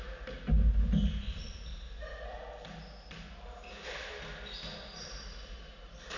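Squash ball and shoes on a wooden squash court in an echoing hall: a heavy ball thump about half a second in, short high squeaks of court shoes on the floor, then a sharp racket strike of the serve near the end.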